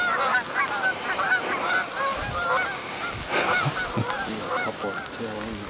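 A flock of geese honking in flight, many overlapping calls that thin out toward the end.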